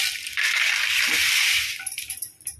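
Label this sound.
chillies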